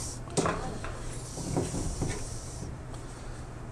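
Handling noises of a perforated metal basket and ribbon on a wooden counter: a few soft knocks and a brief rustle as the ribbon is threaded through the basket's holes.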